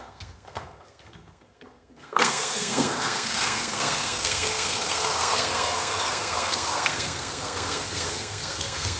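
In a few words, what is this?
shower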